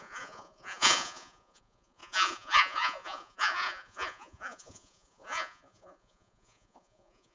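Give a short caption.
Cairn Terrier puppy barking and yipping in short bursts, mixed with a bowl clattering and knocking on a tile floor.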